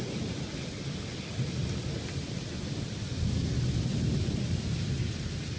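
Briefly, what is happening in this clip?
A close thunderclap over steady rain.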